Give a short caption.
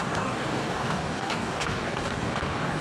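Passenger carriages of a 15-inch-gauge miniature railway train rolling past close by: a steady rolling noise with frequent sharp clicks of the wheels over rail joints.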